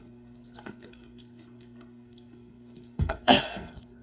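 A person coughs hard, two sharp coughs in quick succession about three seconds in, the second louder: coughing after a mouthful of hot sauce.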